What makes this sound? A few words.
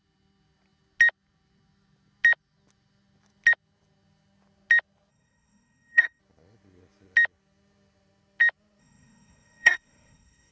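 drone controller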